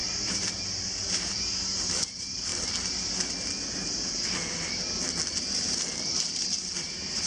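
Engine brushcutter running steadily while cutting grass, with a brief dip a little over two seconds in, under a steady high-pitched hiss.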